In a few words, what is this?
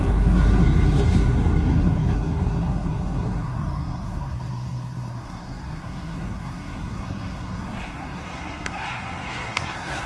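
motorcycle engine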